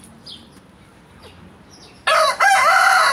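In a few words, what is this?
rooster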